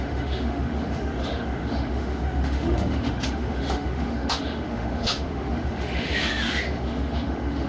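Electric freight locomotive running along the line, heard from inside the driver's cab: a steady low rumble with a few sharp clicks, and a short hiss about six seconds in.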